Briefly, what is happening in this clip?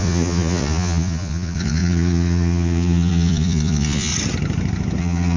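Police touring motorcycle's engine running at low speed through tight slow turns, the throttle rising and easing off.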